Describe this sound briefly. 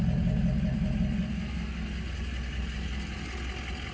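Pickup truck engine running steadily.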